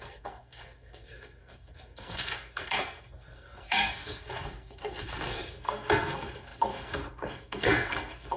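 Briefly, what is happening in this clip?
A spoon stirring chopped vegetables in the stainless steel inner pot of an Instant Pot, with irregular knocks and scrapes against the pot.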